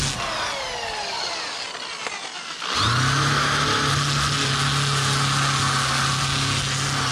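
Corded drill spinning a Sand-o-flex flap sanding wheel. It is let off just after the start and winds down over about two seconds, then starts again about three seconds in and runs steadily, the flaps brushing over the carved wood.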